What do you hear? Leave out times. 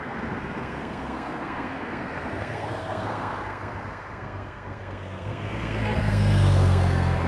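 Motor vehicles passing close by over steady road noise.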